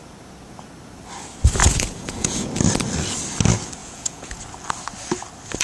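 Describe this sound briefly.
Handling noise.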